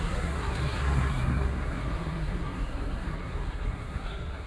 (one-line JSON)
{"title": "Fuji Rd., Hualien City - on the Road", "date": "2014-02-24 10:02:00", "description": "walking on the road, Traffic Sound\nBinaural recordings\nZoom H4n+ Soundman OKM II + Rode NT4", "latitude": "24.00", "longitude": "121.60", "timezone": "Asia/Taipei"}